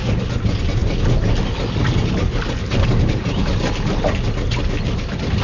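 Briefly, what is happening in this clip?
Outrigger fishing boat's motor rumbling steadily, with scattered light clicks.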